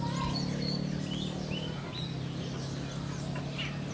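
Birds chirping outdoors, a scatter of short high calls, over a steady low hum.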